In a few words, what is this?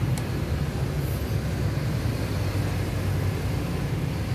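vehicle horn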